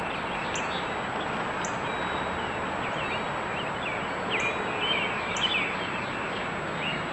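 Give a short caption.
Wild songbirds chirping and calling on and off over a steady background hiss from a trail camera's microphone.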